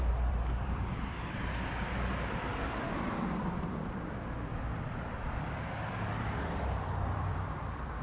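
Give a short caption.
Road traffic on a town street: cars passing one after another, each swelling and fading over steady traffic noise.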